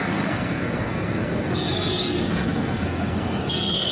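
Steady roadside traffic noise, with two short high-pitched tones about two seconds apart.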